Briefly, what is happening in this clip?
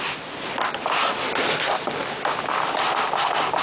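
Hands working a PVC pipe breech open for loading: irregular light plastic clicks, taps and rubbing as the barrel is slid back out of its coupling.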